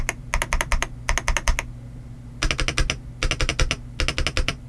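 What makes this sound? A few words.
mechanical keyboard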